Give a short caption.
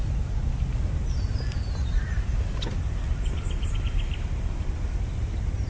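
Many short bird calls and chirps from several birds, scattered all through, over a steady low background rumble.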